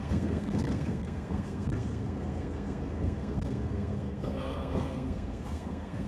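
Car running, with a steady low engine and road rumble heard from inside the cabin. A brief wavering tone comes in about four and a half seconds in.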